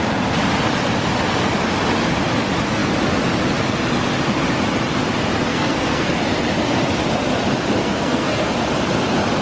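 Whitewater pouring over a concrete weir: a loud, steady rush of falling and churning water.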